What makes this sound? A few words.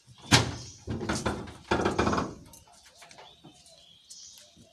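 birds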